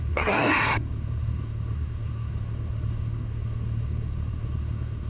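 The Lycoming IO-360 four-cylinder fuel-injected engine of a 1967 Mooney M-20F idles with a steady low drone, heard from inside the cockpit while it warms up before the run-up. About half a second in, a short loud burst of noise cuts in and falls in pitch, dying away within about half a second.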